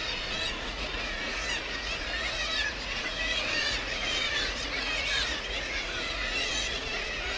Bempton, UK - Kittiwake soundscape ...
Kittiwake soundscape ... RSPB Bempton Cliffs ... kittiwake calls and flight calls ... gannet and guillemot calls ... lavalier mics on T bar on the end of a fishing landing net pole ... warm ... sunny morning ...